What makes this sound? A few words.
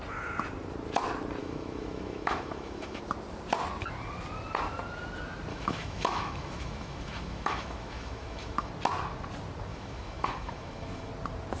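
tennis ball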